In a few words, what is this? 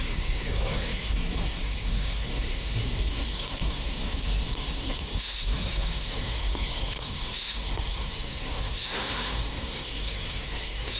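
steam locomotive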